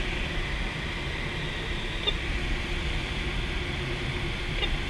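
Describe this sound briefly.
Steady rush of air around a K13 glider's canopy in gliding flight, with no engine.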